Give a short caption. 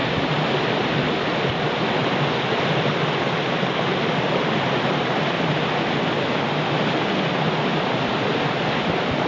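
Mountain stream rushing over rocks in small cascades into a pool: a loud, steady white-water roar.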